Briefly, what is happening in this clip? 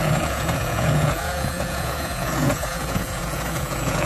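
Old Pampered Chef immersion blender running steadily in a pot of thick roasted red pepper soup, puréeing the cooked peppers and onion smooth.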